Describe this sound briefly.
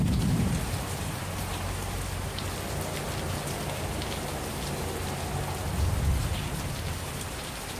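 Heavy rain falling steadily.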